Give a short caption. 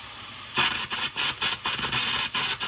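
Air carbon arc gouging torch gouging out the weld on a broken tri-axle trunnion: a loud, hissing rush of compressed air and arc.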